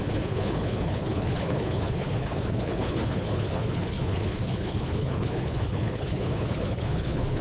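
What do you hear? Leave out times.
Steady low rumbling noise that does not change: an ambient sound bed with no distinct events.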